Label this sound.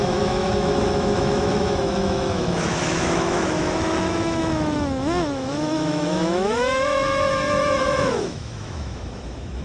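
drone motor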